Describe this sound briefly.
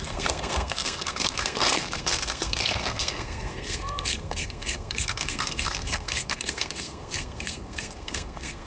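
Irregular sharp clicks and crackling, bunched in several flurries, with indistinct voices of people close by.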